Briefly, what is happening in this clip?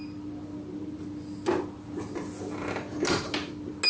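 CNY computerized embroidery machine stitching rapidly.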